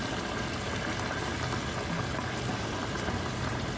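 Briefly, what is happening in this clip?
Salted fish cooking in oil and water in a metal pan, a steady sizzling and bubbling, while a wooden spoon stirs it. A few short clicks stand out now and then.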